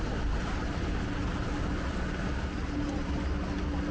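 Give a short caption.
Steady outdoor lakeside ambience: a low rumble with a faint engine-like hum through the first two-thirds, and a few light knocks.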